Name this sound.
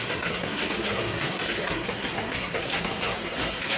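subway train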